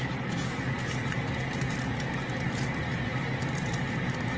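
Dry papery tomatillo husk being peeled by hand: a faint, irregular crinkling rustle over a steady low hum.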